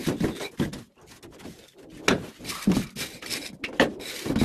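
Irregular scraping and knocking of a hand tool working wet sand-and-cement mortar on a concrete ceiling.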